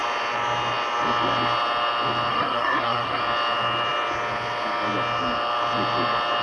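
Electric heat gun running steadily, its fan motor giving a continuous whine made of several fixed tones, as it blows hot air over the phone to soften the screen's glue.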